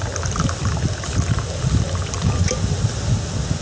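Low rumble of wind on the microphone, with small clicks and one sharp knock about one and a half seconds in, as a steel thermos and its metal cup are handled.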